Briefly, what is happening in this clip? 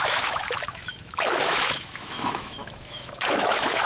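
Muddy shallow water sloshing and splashing irregularly as hands grope through it for fish.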